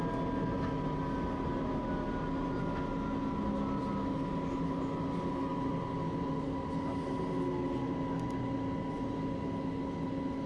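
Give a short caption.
Electric tram running, heard from inside the car: a steady electrical hum with traction-motor whine over rolling noise.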